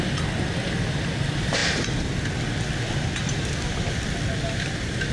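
Street-side cooking ambience: a steady low rumble of traffic and burner, with a few light metal clicks and one short hiss about two seconds in.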